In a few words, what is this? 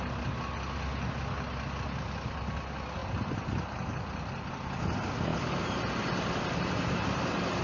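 bus engine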